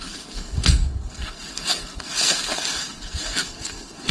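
Steel T-post being pushed and worked into the ground by hand, among dry leaves: a sharp knock about a second in and another near the end, with scraping and leaf rustling between.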